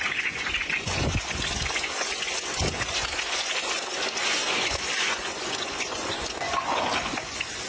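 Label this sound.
frying liquid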